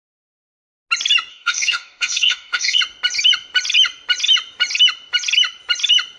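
Bald eagle calling: a rapid series of about eleven high, sharp chirping calls, roughly two a second. The series starts a little over half a second in and stops near the end.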